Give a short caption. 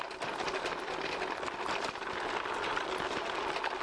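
Mountain bike riding over a loose gravel and dirt track: a continuous rattle of tyres crunching on stones and the bike clattering over the bumps.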